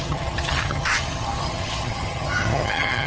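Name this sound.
rooster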